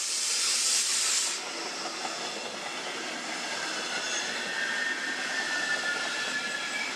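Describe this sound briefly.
Locomotive-hauled Regional-Express train of double-deck coaches running along the platform track.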